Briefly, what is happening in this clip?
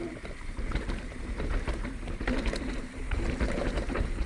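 Pivot Switchblade full-suspension mountain bike rolling fast down a dirt trail, heard from a body-mounted camera: wind buffeting the microphone over a steady rumble, with the rattle and knocks of the bike over roots and rocks.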